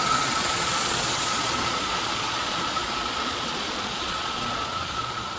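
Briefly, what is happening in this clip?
A live steam model locomotive hissing steadily, with a steady high tone through the hiss. The sound slowly grows fainter.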